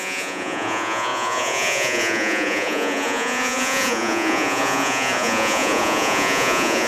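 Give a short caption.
Several MotoGP racing motorcycles at full throttle, steadily loud. Their overlapping engine notes repeatedly rise through the revs and drop back at each gear change.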